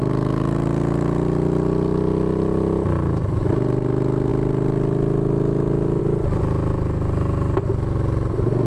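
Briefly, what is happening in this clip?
Yamaha Bolt's V-twin engine running through its exhaust while riding. The pitch climbs and drops back several times, evens out.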